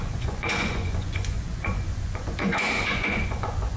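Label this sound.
wrench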